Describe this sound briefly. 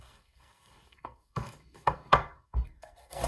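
Kitchen knife slicing mushrooms, red onion and red pepper on a wooden chopping board: a run of knocks of the blade against the board, with two longer stretches of quick, continuous strokes.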